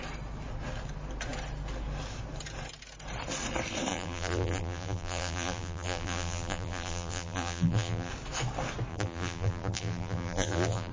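Close-miked chewing and mouth sounds of someone eating a soft bun-shaped dumpling, with many small wet clicks and smacks throughout.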